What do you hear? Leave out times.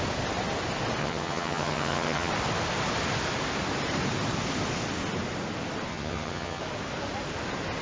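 Ocean surf breaking.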